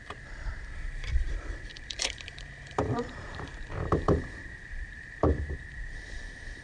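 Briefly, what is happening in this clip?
Scattered knocks and clicks from a spinning rod and reel being handled in an aluminum jon boat, about eight in all.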